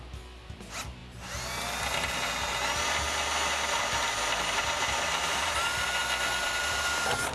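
Cordless drill running steadily as its twist bit bores through the steel skid plate, for about six seconds from a second or so in. A thin steady whine joins it near the end, before it stops.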